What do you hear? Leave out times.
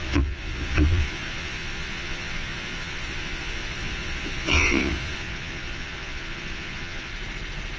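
Steady low engine-like hum of go-karts standing in the pit lane of an indoor track.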